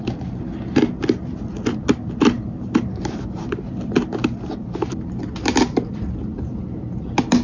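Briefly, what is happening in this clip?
Irregular sharp clicks, snips and scraping as a leather chukka boot is taken apart by hand: a blade cutting through the sole stitching and the rubber outsole being pried and peeled away.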